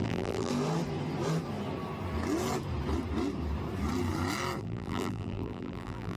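Loud vehicle engine running and revving, with a rushing noise and shifting pitch throughout.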